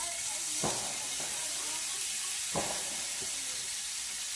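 Corn kernels hitting hot oil in a frying pan and sizzling loudly. The sizzle bursts in all at once as the corn goes in, then holds steady, with three sharp knocks in it about two seconds apart.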